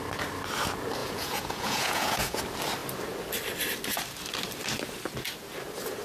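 Close handling noise: rustling and scuffing with scattered sharp clicks and knocks as equipment is handled against wooden boards, the loudest knock about four and a half seconds in.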